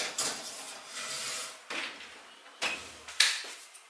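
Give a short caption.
Ceramic baking dishes pushed onto an oven's wire racks, with several scrapes and knocks.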